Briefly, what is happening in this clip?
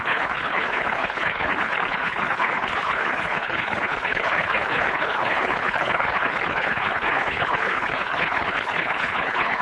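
Audience applauding.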